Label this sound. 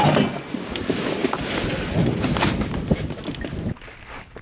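gear handling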